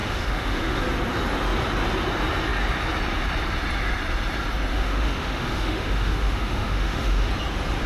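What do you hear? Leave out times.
Train passing.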